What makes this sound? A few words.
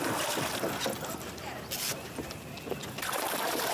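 fish splash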